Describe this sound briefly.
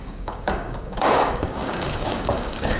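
Plastic wrap and foam packaging rustling and crinkling as an e-bike is unpacked, with several sharp clicks among it, typical of zip ties being snipped with diagonal cutters.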